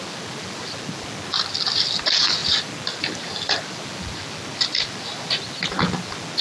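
A dog tearing and chewing a paper flyer: faint crinkling, rustling and snapping paper in short scattered bursts, starting about one and a half seconds in.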